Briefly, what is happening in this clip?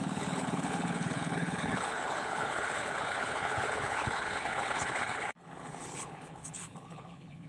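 Small battery-powered motor of a homemade cardboard toy truck running steadily with a fast whirring flutter.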